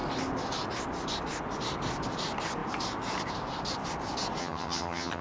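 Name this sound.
rubbing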